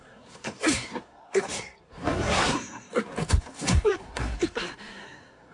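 Staged hand-to-hand fight: swishes of swinging arms and robes, slapping blows and heavy thuds of bodies hitting the ground, with short grunts from the fighters. It starts about half a second in, with the heaviest thuds in the middle.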